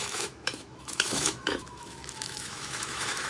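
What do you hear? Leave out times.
Hands squishing slime. First a soft green slime gives sticky clicks and pops.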